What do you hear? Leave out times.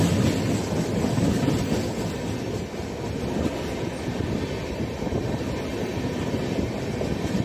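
Two passenger trains passing each other at speed on adjacent tracks, heard from aboard one of them: a loud, steady rush of wheels on rail with rapid clatter over the rail joints.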